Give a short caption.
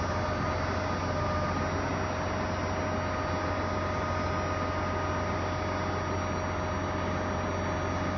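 Komatsu GD705A motor grader's diesel engine idling steadily: a low rumble with a faint whine that drifts slowly lower in pitch.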